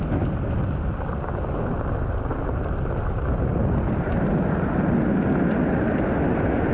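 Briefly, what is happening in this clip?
Loud, steady wind rumble and buffeting on a moving camera's microphone.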